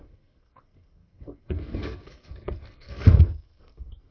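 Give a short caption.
A black bear knocking over and pulling at a plastic bin: bursts of scraping and clattering knocks of hard plastic.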